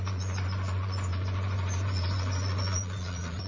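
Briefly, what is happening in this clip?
Heavy diesel earthmoving machinery running, a steady low engine hum with clatter and hiss over it.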